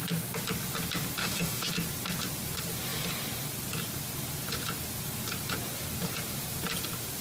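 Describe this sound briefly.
Nut driver turning a small nut down a bolt on an amplifier chassis to fasten the ground-wire terminal.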